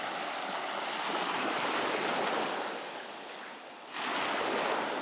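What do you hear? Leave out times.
Small waves breaking and washing up a sandy beach.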